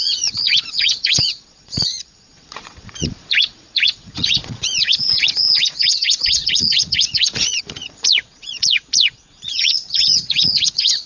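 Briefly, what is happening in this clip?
Bar-winged prinia (ciblek) singing.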